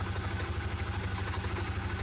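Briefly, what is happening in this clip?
Polaris Sportsman ATV engine idling steadily and loudly at close range, with the CVT cover off and the clutch and belt turning. With a shim taken out of the clutch, the driven clutch still turns at idle: the hard-shifting, creeping-at-idle fault is not cured.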